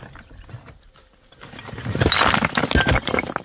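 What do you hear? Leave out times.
Large rocks knocking and scraping against stone as they are shifted by hand, in irregular bursts.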